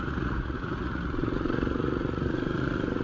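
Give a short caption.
Enduro dirt bike engine running as the bike is ridden, steady with louder stretches as the throttle is opened. A few sharp knocks and clatters come through.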